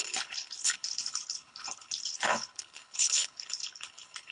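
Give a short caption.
Boiled potatoes shallow-frying in hot oil: a steady crackle and sizzle of spattering oil.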